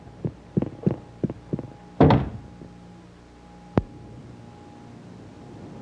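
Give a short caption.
A run of short, dull knocks and thuds.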